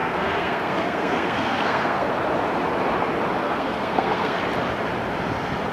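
Twin-engine jet airliner just after takeoff, climbing out at takeoff thrust: a steady, even engine noise that holds its level throughout.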